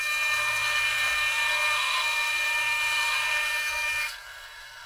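Optimum D180x300 mini lathe running, its motor and spindle giving a steady high whine made of several tones, which cuts off about four seconds in as the lathe is switched off.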